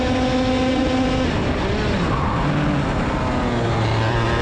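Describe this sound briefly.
IAME KA100 100cc two-stroke kart engine at racing speed. Its pitch climbs through each straight.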